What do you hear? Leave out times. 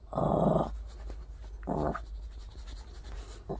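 Small dog growling in short bursts while play-biting a person's hand.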